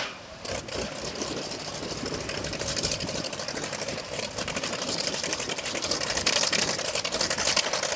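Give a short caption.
Douglas AD-5W Skyraider's Wright R-3350 radial engine just started.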